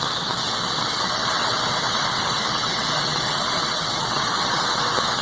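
Steady background hiss at a constant level, with no distinct sounds standing out.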